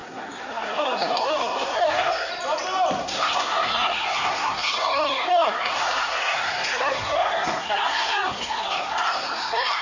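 Basketball being dribbled and many sneakers squeaking on the wooden court, with players shouting. Near the very end a steady buzzer tone starts: the game horn marking the clock running out.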